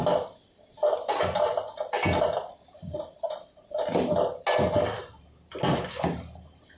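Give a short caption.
Metal spoon scraping and knocking against a stainless steel pot while tilapia in coconut milk is stirred and turned.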